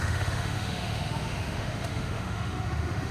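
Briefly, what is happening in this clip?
A motor vehicle's engine running close by with a fast, steady low chug.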